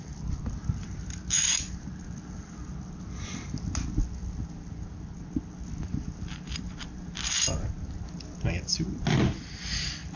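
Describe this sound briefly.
Small parts being handled on a workbench: scattered clicks and knocks, a few of them sharp and loud, over a low background rumble.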